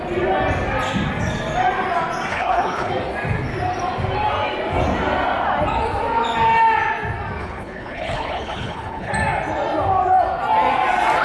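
A basketball being dribbled on a hardwood gym floor, bouncing repeatedly, in a large echoing gym with crowd voices around it.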